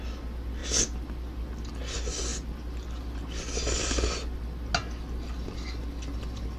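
A person slurping instant ramen noodles off a spoon: short slurps about one and two seconds in and a longer one around four seconds, then a light click near five seconds, over a low steady hum.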